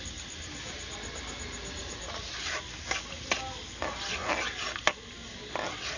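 Spatula stirring sliced arum flowers as they boil in water in a metal wok. A steady bubbling hiss comes first; from about halfway in there are scraping strokes and several sharp clinks against the pan.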